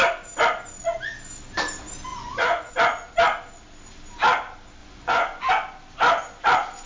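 A dog barking repeatedly, about a dozen short, sharp barks at an irregular pace, several coming in quick pairs.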